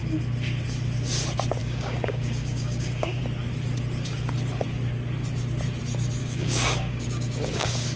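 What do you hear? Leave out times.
Felt-tip marker colouring on paper: irregular scratchy strokes and a few light taps, over a steady low hum.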